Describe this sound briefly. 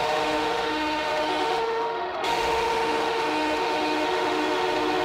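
Arena goal horn sounding for a Los Angeles Kings home goal.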